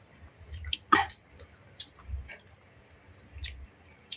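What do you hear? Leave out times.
Sparse, irregular light clicks and taps, a dozen or so spread unevenly over a faint low hum.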